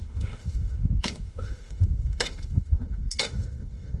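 Sharp knocks repeating evenly, about one a second, over a low rumble.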